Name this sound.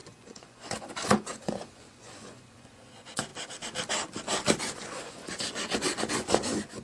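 knife on cardboard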